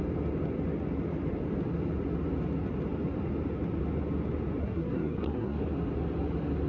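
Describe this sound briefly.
Steady cabin roar of an Airbus A320-200 in flight, heard from inside the economy cabin: engine and airflow noise, deep and unchanging.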